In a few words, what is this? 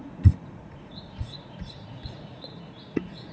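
mouse clicks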